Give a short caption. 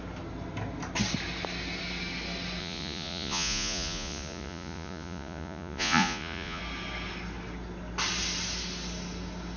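Inside a Long Island Rail Road M7 electric railcar: a steady hum.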